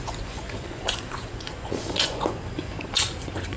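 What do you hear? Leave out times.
A person eating a curried chicken leg piece: bites, chewing and wet mouth sounds with many irregular sharp clicks.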